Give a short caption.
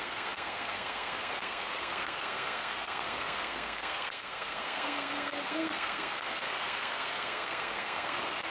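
Light rain falling steadily, with a few sharp ticks.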